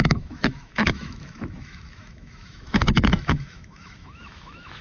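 Sharp knocks and clicks of fishing tackle being handled on a small boat while a fish is reeled in, with a dense loud burst of clicks about three seconds in. Near the end a short squeak starts, repeating about three times a second.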